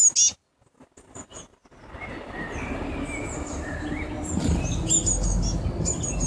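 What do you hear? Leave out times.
Blue tit fledglings calling from and around the nest box.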